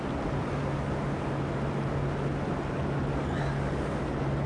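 Steady rush of a shallow river flowing over cobbles, with a low even hum beneath it. A faint brief rustle comes about three and a half seconds in.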